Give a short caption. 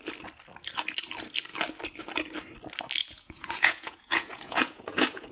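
Close-up chewing of raw gizzard shad, bones and all.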